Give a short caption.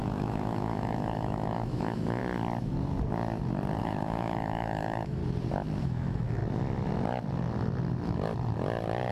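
Pit bike's single-cylinder engine racing on a dirt motocross track, heard from a camera mounted on the bike: it revs up and down over and over through throttle changes and gear shifts, with brief dips as the throttle is closed.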